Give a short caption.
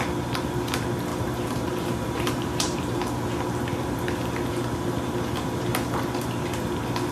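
A creamy sauce of cream of mushroom soup and sour cream being stirred in a pan on low heat: wet squishing with scattered light clicks, over a steady hum.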